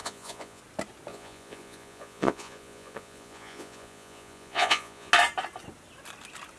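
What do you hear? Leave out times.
Scattered light clinks and knocks of dishes and utensils being handled, a handful of short sharp ones spread through.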